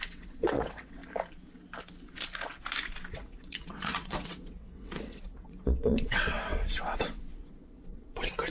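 Close-miked sips and swallows of iced cola drunk through a straw, in short separate sounds. About six seconds in there is a sharp knock, the loudest sound, as the glass is set down on the table.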